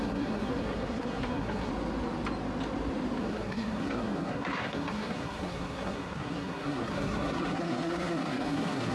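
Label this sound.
backhoe loader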